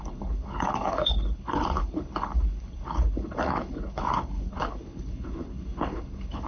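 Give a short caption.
Dry white chalk being bitten and chewed close to the microphone: a run of sharp, irregular crunches with softer chewing between them.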